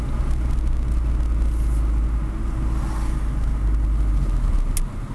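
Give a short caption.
Low, steady rumble of car engine and road noise heard inside a car's cabin.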